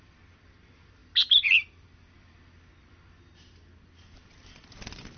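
Red-whiskered bulbul giving a short, loud burst of three quick high chirping notes about one and a half seconds in.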